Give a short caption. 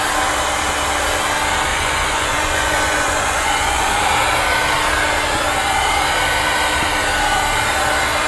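Small handheld hair dryer blowing steadily on wet acrylic paint to dry the coat between layers: an even rush of air over a faint motor hum, its tone shifting slightly as it is moved over the board.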